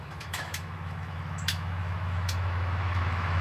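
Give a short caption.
Oil crackling and spitting in a frying pan on a gas grill's side burner.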